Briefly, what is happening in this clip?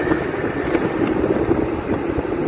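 Steady running noise of a vehicle moving along a road: engine and road noise mixed with rushing wind, constant throughout.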